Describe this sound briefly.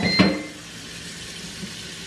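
Rinsing at a kitchen sink.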